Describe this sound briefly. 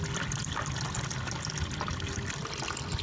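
A thin stream of water pouring and trickling into a plastic tub of muddy water.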